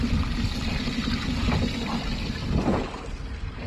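Water sloshing and trickling around a small boat and its live well, over a steady low rumble.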